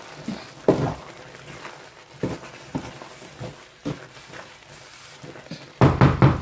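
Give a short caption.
Wooden spatula knocking against a pan while stirring a thick stew: scattered single knocks.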